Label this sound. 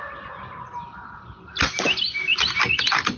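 air rifle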